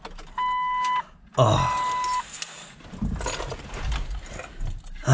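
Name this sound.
warning chime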